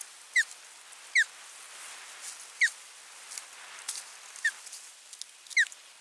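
Osprey giving five short, shrill whistled calls, each falling in pitch, irregularly spaced over several seconds. Faint clicks come in between the calls.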